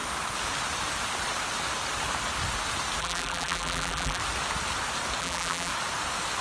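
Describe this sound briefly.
Water jets of a large public fountain falling and splashing into the basin, a steady hiss of spray.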